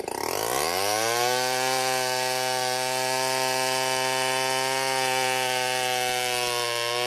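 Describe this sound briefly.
Large two-stroke chainsaw running at high revs, ripping lengthwise through a log in freehand milling.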